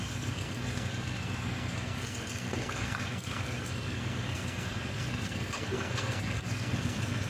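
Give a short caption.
Water poured again and again from a small steel bowl over a brass statue and splashing onto the floor, with the bowl scooping from a steel bucket of water, over a steady low hum.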